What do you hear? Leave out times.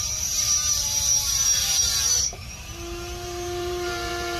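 Hand-held rotary tool cutting into a branching coral: the motor whine dips and wavers as the bit bites, over a harsh grinding hiss.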